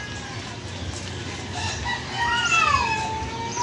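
A rooster crowing once, starting about two and a half seconds in: a long call that rises, then falls and holds a steady note until near the end.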